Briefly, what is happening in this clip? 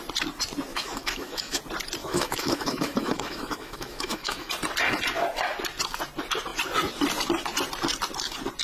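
Close-up sounds of people eating thin pancakes rolled around meat: chewing and biting, with many small wet mouth clicks.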